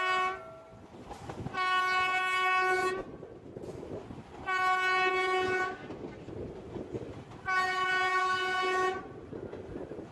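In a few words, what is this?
train horn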